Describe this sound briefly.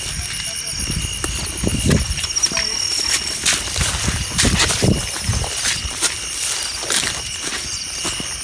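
Footsteps and rustling through rice-field vegetation, with irregular soft thumps and crunches.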